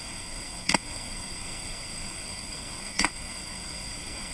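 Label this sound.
computer mouse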